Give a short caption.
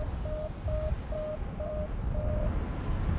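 Steady wind rush on the microphone of a paraglider in flight.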